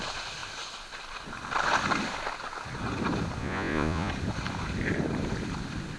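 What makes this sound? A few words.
snow sliding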